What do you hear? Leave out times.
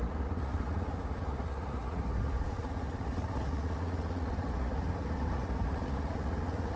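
Yamaha XT 660Z Ténéré's single-cylinder engine running steadily under way.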